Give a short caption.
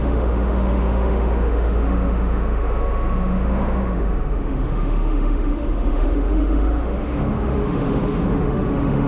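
Diesel engine of a tractor loader-backhoe working under hydraulic load, its pitch rising and falling as it revs.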